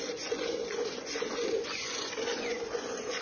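A goat being milked by hand: quick squirts of milk hiss into a steel bucket that already holds milk, about two a second. A steady low hum runs underneath.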